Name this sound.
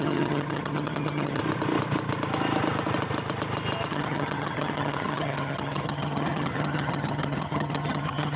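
motorcycle engine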